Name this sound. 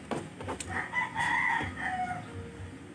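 rooster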